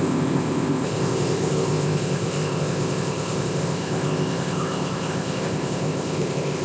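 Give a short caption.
A fishing boat's engine running at a steady speed, a loud, even drone. The pitch and tone shift a few times as the shots change.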